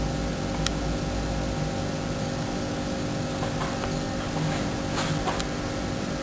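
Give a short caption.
Steady mechanical hum with a low rumble and several steady tones.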